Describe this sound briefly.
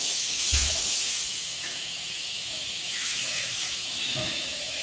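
Handheld shower head spraying water over the shower's glass and tile, rinsing off bleach water.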